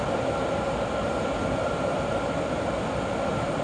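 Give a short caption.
Inside a Berlin U-Bahn IK-series train running through the tunnel: a steady rumble and hiss of wheels and running gear.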